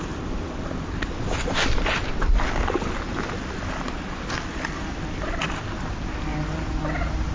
the river has hardly any water in summer. You can hear a distant waterfall, flies and one (or several?) frogs. recorded with Roland R-05